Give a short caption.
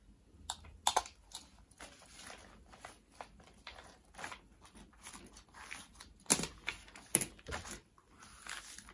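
Thin clear plastic sheet crinkling and rustling under the hands as sticky tape is pressed onto its corners and the sheet is smoothed flat.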